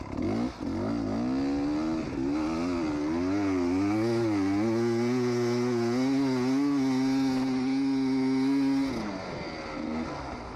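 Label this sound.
dirt bike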